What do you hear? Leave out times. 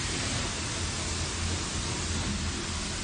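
Pressure-washer wand spraying water steadily over a car: an even hiss with a low hum underneath.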